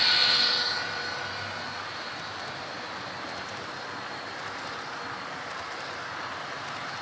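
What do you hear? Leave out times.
Model train approaching and passing close by.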